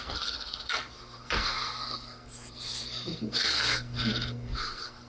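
Handling noise of a camera being moved by hand: a string of short rubs, scrapes and bumps, the loudest a longer rub about three and a half seconds in, over a faint steady low hum.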